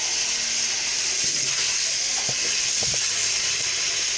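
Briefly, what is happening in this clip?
Kitchen tap running.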